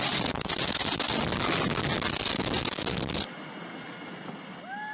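Loud rushing of water and air while sliding down an enclosed tube water slide, cutting off suddenly about three and a half seconds in. Quieter background noise follows, with a person's voice calling out near the end.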